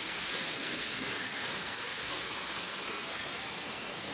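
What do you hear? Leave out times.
Waterfall rushing steadily: a loud, even wash of falling water with no breaks.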